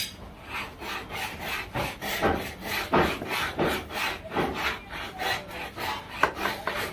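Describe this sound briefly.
Large knife slicing a boneless fish fillet into chunks on a wooden log chopping block.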